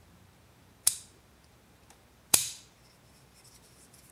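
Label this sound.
spring clamp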